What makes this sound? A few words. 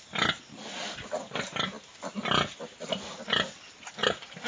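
pig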